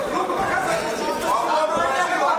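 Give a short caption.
Overlapping, indistinct chatter from many spectators' voices, echoing in a large hall.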